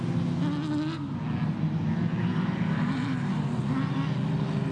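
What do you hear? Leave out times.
Several autocross race cars running hard together, their engine notes overlapping and rising and falling in pitch as they accelerate and lift off.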